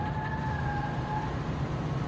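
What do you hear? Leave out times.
A Chevrolet Silverado pickup towing an enclosed cargo trailer drives slowly past, its engine running with a low, steady rumble.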